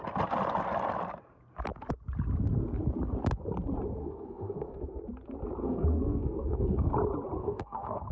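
Lake water splashing and sloshing at the surface, then muffled underwater gurgling and rumbling with scattered knocks as the camera goes under the water.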